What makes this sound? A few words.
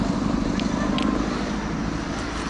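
engine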